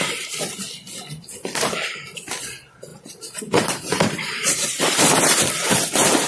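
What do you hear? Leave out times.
Two boxers sparring.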